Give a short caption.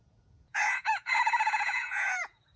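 Red junglefowl rooster crowing.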